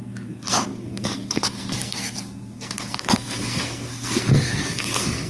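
Handling noise of a phone being carried through a house and out a door: light rustles and knocks, a few sharp clicks about two and a half seconds in and a louder thump about a second later, over a steady low hum.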